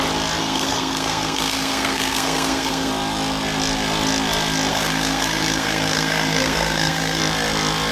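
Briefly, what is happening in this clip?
Handheld percussion massage gun running steadily, its motor humming as the head is worked against the muscles of the back of the leg.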